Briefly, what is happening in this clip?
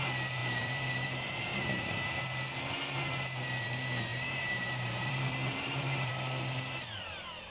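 Corded electric string trimmer running at a steady whine while cutting grass.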